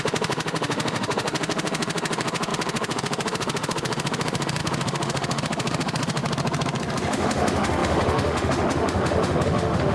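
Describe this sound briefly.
Old tractor engines pulling plows under load. First a Landini hot-bulb tractor's single-cylinder two-stroke engine firing in rapid, sharp, regular exhaust beats.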